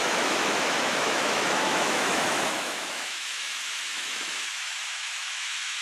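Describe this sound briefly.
Marmore Falls pouring: a loud, steady rush of falling water and white water.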